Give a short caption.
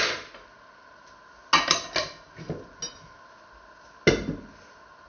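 Glass pickle jar and a fork being handled: several clinks of metal on glass as the lid is put on the jar.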